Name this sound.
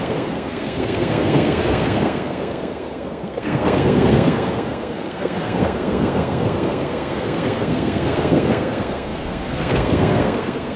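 wind and surf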